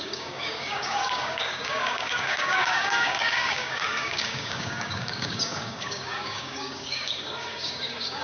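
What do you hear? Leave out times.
Live basketball play on a hardwood gym court: a basketball bouncing on the floor amid voices calling out from players and spectators, over a steady low hum.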